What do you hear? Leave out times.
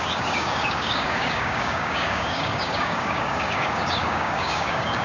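Outdoor park ambience: many short bird chirps and calls scattered over a steady background hiss.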